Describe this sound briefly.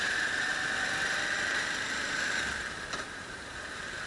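Muffled noise of a Yamaha TDM motorcycle on the move, heard through an action camera's sealed waterproof case.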